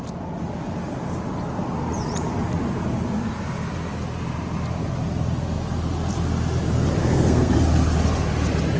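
Low rumble of a passing motor vehicle's engine, growing louder to its peak about seven and a half seconds in.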